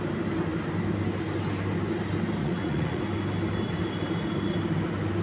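Steady hum and rush of a commercial kitchen exhaust hood's ventilation fan.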